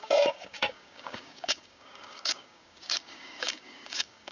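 Knife whittling a small wooden stick, a series of short, sharp cutting strokes about every half second to second, the first and loudest about half a second in.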